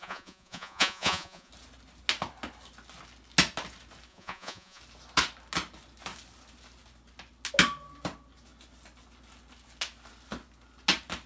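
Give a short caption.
Thick plastic wrapping on a rolled-up memory foam mattress crackling and tearing as it is pulled off by hand. Scattered sharp crackles come at irregular intervals.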